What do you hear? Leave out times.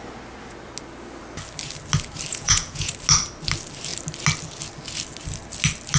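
A spoon mixing sauce-coated chopped raw ham in a glass bowl.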